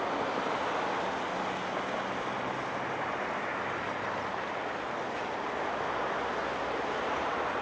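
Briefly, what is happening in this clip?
Steady traffic noise from cars and vans driving along a multi-lane road, the tyres hissing on the wet road surface.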